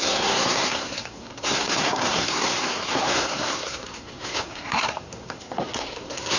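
Hands cracking and peeling the shells of mala spicy crayfish: irregular crinkling and crackling, with a couple of sharper cracks late on.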